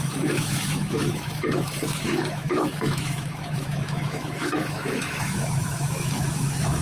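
A wooden spatula stirs and scrapes eggplant and spice paste around a wok, in irregular strokes that are thickest in the first half and sparse after that. A steady low hum runs underneath.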